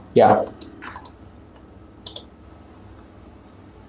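Computer mouse button clicks: a quick cluster of sharp clicks in the first second or so, then a pair of clicks about two and a half seconds in. A man says "yeah" just after the first clicks.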